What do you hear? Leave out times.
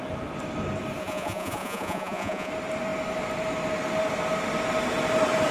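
Koleje Śląskie Pesa Elf 27WEb electric multiple unit approaching and passing along the platform.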